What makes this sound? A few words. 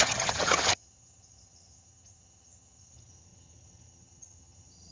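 foil crinkling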